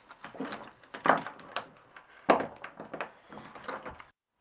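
Hand rummaging among small tools and parts on a workbench, looking for a small rubber O-ring: irregular clicks and knocks of objects being moved, cutting off abruptly near the end.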